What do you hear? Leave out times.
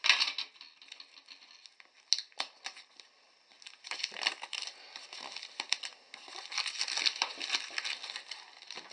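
Plastic shrink-wrap on a cardboard box being cut with a utility knife and pulled off.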